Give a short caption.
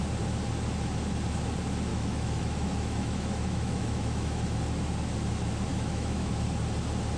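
A 2012 Gillig Low Floor transit bus standing with its engine idling, heard inside the cabin: a steady low hum under an even hiss that does not change.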